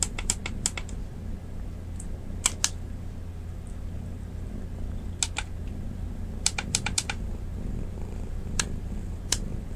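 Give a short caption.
A domestic cat purring steadily, with sharp clicks over it, singly and in quick runs of three or four.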